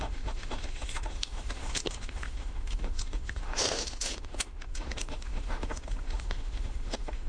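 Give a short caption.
A person eating whole raw marinated shrimp with the shell on: crunching through the shells and chewing. Several louder bites stand out among the steady run of small crunches.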